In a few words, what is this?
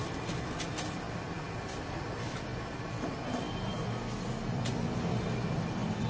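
traffic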